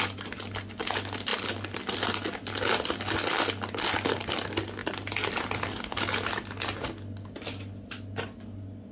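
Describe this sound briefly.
Plastic Magnum ice cream bar wrapper being torn open and crinkled by hand.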